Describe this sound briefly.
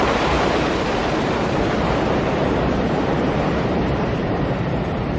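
Ariane 5 rocket lifting off.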